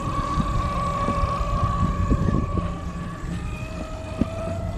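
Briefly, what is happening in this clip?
Radio-controlled crawler truck's electric motor and gears whining, the pitch rising and falling with the throttle.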